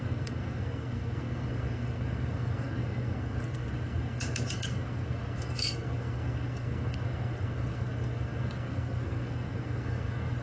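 A quick run of clinks from a spoon knocking against the stainless steel pot as minced garlic is added, about four seconds in, with one more clink about a second later, over a steady low background hum.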